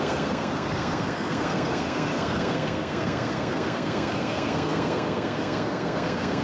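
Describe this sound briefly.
CSX freight train of autorack cars rolling past close by: a steady rumble and clatter of steel wheels on rail.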